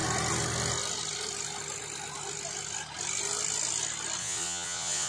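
Tractor engines running under heavy load while one tractor tows another out of soft soil. About a second in, the engine note drops to a lower, steadier level.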